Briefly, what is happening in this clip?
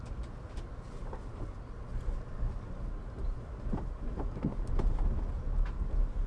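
Amtrak passenger train heard from inside the coach, rolling along the track.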